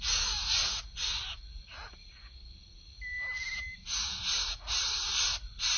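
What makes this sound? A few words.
bird chick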